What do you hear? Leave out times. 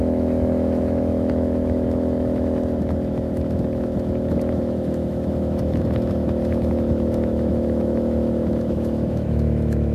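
Motorcycle engine and exhaust heard from the rider's seat while cruising at a steady pace.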